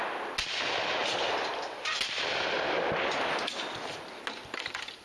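Shotgun shots from an over-and-under at a sporting clays station: three sharp reports, near the start, about half a second in and about two seconds in, over a loud steady rush of noise that fades out about four seconds in. Several lighter clicks follow near the end as the shooter handles the gun.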